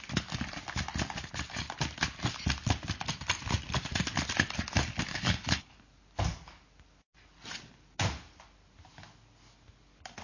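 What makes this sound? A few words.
handling noise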